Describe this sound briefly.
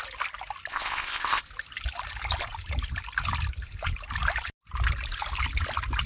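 Hands washing cut catfish pieces in water in a metal basin.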